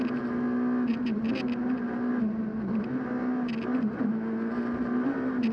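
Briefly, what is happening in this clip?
Rally car engine heard from inside the cabin at stage pace, its note repeatedly climbing and dropping as the car accelerates and slows, with sharp clicks and knocks scattered through it.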